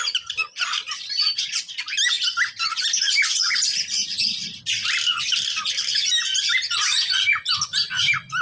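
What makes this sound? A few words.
birds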